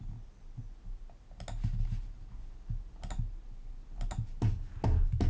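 Computer mouse clicking, about six or seven separate irregular clicks. Most fall in the second half, the loudest about four and a half seconds in.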